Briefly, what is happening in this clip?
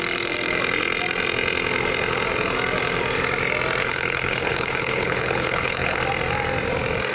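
Passenger ferry launch's engine running steadily as the boat pulls away from the jetty, an even drone with a deep rumble.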